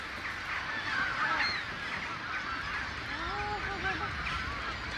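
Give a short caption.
A large flock of birds calling.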